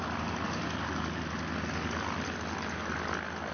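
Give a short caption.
The piston engine and propeller of a Pitts S-1S aerobatic biplane, running through an aerobatic routine.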